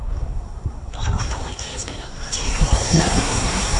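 DJI Phantom 3 Standard quadcopter's motors starting up for automatic takeoff: a rising whine about two and a half seconds in, settling into the steady buzz of the spinning propellers. Wind rumbles on the microphone.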